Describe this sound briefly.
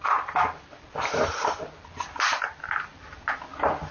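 Hard plastic halves of an electric drill's housing being handled and fitted together.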